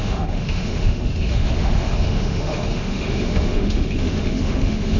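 Water running and splashing steadily into a koi pond.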